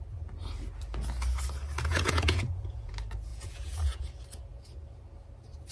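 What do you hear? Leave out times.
Tarot cards being handled and slid across a wooden tabletop: faint scraping and rustling in a few short bursts.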